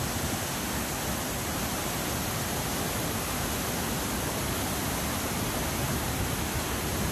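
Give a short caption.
Waterfall in heavy flow pouring over rock ledges into rapids: a steady, unbroken rush of water.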